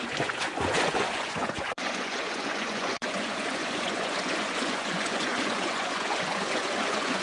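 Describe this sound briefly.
Shallow stream rushing and splashing over rocks, a steady rush of water.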